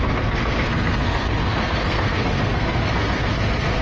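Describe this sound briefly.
Old tractor engine running steadily, its firing strokes giving an even, rapid chugging.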